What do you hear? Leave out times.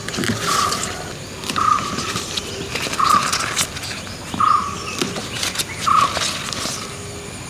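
Hands picking colocasia leaves.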